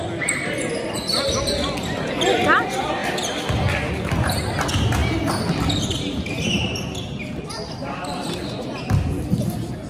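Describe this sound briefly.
A basketball bouncing on a hardwood gym court, among the voices and calls of players and spectators, echoing in a large gymnasium.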